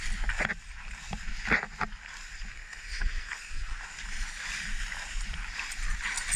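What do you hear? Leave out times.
Footsteps swishing through tall grass.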